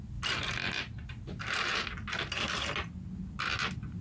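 Small plastic Barbie miniature kitchen pieces clicking and clattering against each other as they are picked out of a pile by hand, a string of light, irregular clicks with a longer rattle about two seconds in.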